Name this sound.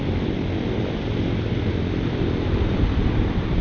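aircraft engine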